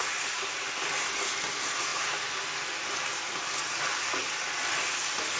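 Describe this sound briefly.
Mutton pieces sizzling in hot oil in a karahi on high heat while being stirred and turned with a wooden spatula: a steady frying hiss with a few light knocks of the spatula against the pan. This is the high-heat browning (bhuna) stage of the meat.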